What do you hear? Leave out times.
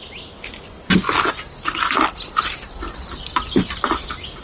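Hands rubbing spice into boiled chicken pieces in a metal tray and pulling the meat apart.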